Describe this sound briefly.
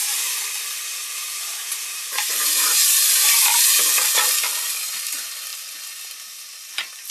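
Food sizzling as it fries in hot oil in a cooking pan: a steady, dense hiss that abruptly gets louder and softer several times.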